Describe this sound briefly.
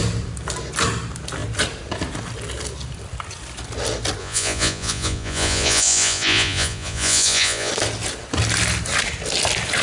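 Glittery slime mixed with clay being kneaded and stretched by hand: a dense run of sticky crackles and small pops, with a few sharper pops standing out.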